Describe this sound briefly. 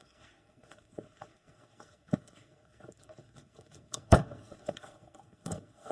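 Handling noises in a car's engine bay: a gloved hand rustling, with scattered small clicks and knocks as rubber vacuum hoses are worked off the MAP/BARO switch solenoid.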